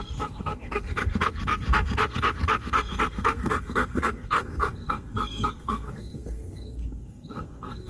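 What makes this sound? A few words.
dog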